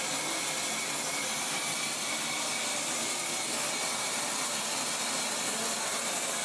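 Steady machine hiss with a faint high whine running through it, unchanging throughout.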